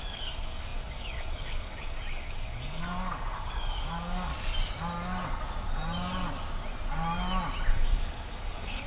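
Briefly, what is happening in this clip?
Wild turkey calling.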